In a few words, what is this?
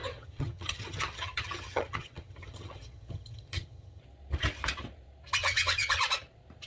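balloon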